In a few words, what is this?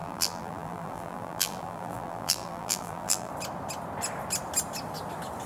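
woodpecker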